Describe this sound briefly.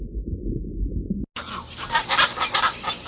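A changing nature soundtrack.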